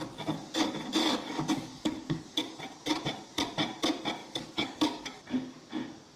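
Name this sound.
hand tool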